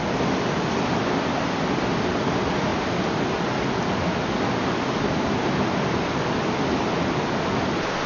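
Steady rushing of a flowing river, an even wash of water noise with no breaks.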